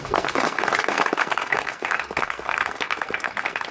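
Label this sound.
applause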